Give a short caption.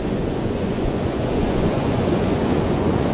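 Ocean waves breaking in open surf.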